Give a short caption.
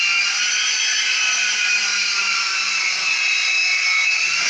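Handheld electric round-pad sander running over a burnt-cement plaster wall finish, a steady high motor whine that slowly wavers up and down in pitch as the pad is pressed and moved over the wall.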